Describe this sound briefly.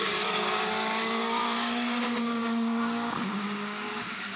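Renault Laguna BTCC touring car's naturally aspirated 2-litre four-cylinder racing engine at high revs, its pitch climbing under acceleration.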